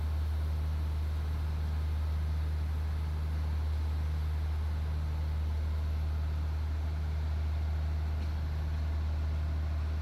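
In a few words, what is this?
diesel engine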